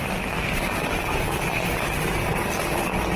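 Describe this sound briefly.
Drizzle falling on an umbrella and wet pavement: a steady hiss with many small scattered drop ticks.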